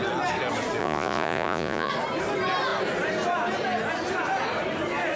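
Crowd chatter: many spectators' voices talking over one another at a steady level.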